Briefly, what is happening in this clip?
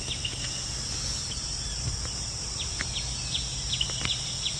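Outdoor insect chorus: repeated rapid chirping trills over a steady high-pitched insect drone.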